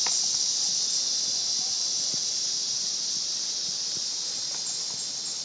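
Steady high insect chorus, with two runs of four or five short, high, falling chirps: one near the start and one late on.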